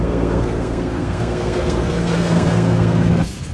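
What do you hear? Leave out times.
Low, steady drone of boat engines running on the harbour water.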